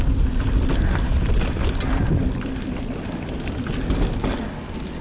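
Wind buffeting the helmet or chest camera's microphone while a mountain bike rides over a dirt trail, with scattered small knocks and rattles from the bumps. The noise eases off over the last couple of seconds as the bike slows.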